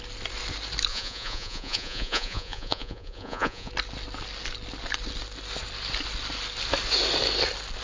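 Close-miked eating of spicy rabbit head: many short clicky mouth noises of chewing and lip smacks, with crackling of plastic gloves as the head is pulled apart.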